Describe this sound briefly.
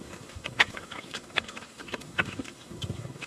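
Gloved hands handling and rubbing a Harley-Davidson Sportster's stock muffler: irregular scrapes, rubs and sharp light clicks, some coming in quick clusters.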